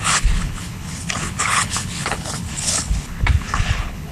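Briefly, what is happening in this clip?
Hands rubbing seasoning into the skin of a raw guinea fowl on a wooden board: a run of short, irregular rubbing and scraping strokes, with a few dull knocks.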